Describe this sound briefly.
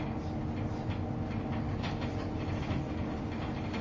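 MAZ-215 articulated diesel city bus heard from inside the passenger cabin while driving: a steady engine and drivetrain drone with rattles and knocks from the body.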